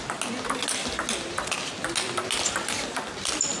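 Table tennis ball clicking off the bats and the table in a fast rally, a sharp knock every few tenths of a second.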